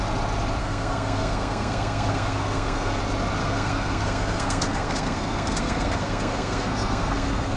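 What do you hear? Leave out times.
A tractor's engine running steadily as it pulls a three-point broadcast seed spreader across a pasture.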